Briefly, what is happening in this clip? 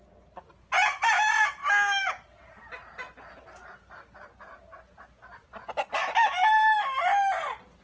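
Gamefowl roosters crowing again and again.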